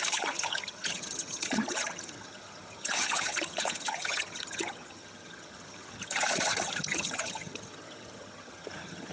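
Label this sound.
fish splash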